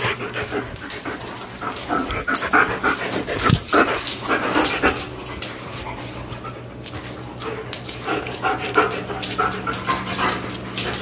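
Dogs panting and scuffling in a play fight, in two bouts of irregular puffs and clicks, with a sharp knock about three and a half seconds in.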